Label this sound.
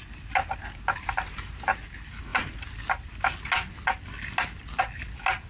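water buffalo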